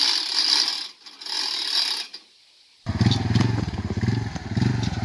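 A hand winch on a log-skidding arch being cranked, a steady high whirring hiss with a brief break. Then, about three seconds in after a short silence, an ATV's engine running, a loud rapid low putter.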